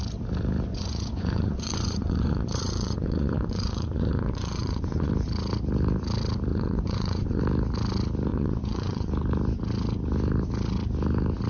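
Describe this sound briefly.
Domestic cat purring steadily and softly while being petted.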